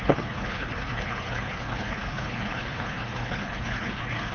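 Steady low rumble of a parked tractor-trailer's diesel engine idling, heard from inside the cab. There is one brief tap about a third of a second in.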